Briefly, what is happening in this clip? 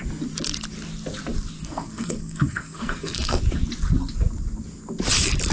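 Handling noise of an Okuma ITX-1000 spinning reel being wound and the rod being worked: scattered small clicks and knocks over a faint low hum.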